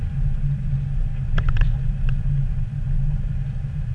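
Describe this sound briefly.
A car driving slowly on a paved road, heard from inside the cabin: a steady low rumble of engine and tyres.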